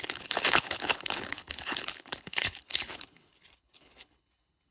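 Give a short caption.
Foil trading-card pack wrapper being torn open and crinkled by hand.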